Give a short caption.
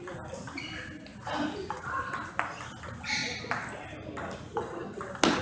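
Table tennis ball being hit back and forth in rallies: a string of sharp clicks from the celluloid ball striking the rubber paddles and bouncing on the table.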